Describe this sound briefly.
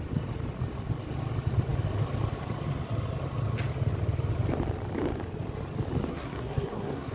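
Motorcycle engine running steadily as the bike rides along a rough dirt road, with wind rumble on the microphone and scattered knocks from the bumpy ground.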